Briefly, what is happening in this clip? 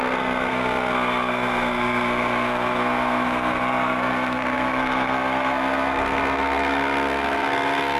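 Supermoto motorcycle engine running on the throttle at track speed.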